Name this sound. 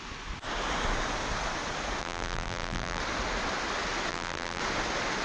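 rushing noise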